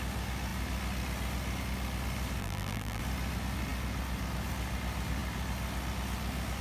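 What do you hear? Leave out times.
New Holland Dabung 85 tractor's four-cylinder diesel engine running steadily under load, together with the PTO-driven wheat straw chopper it powers.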